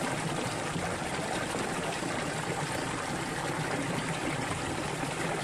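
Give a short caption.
Water steadily trickling and running in a small muddy ditch.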